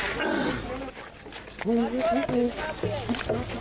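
A man's voice with no clear words: a loud, rough shout about half a second in, then short pitched vocal sounds.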